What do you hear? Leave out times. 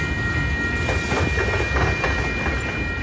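Freight train of tank cars and hopper cars rolling past at a grade crossing: a steady rumble with the irregular clack of wheels over rail joints. A few steady high tones run through it.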